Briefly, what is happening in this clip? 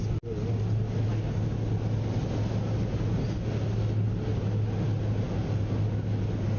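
Steady low rumble and hum inside a moving gondola cable car cabin as it rides along the cable.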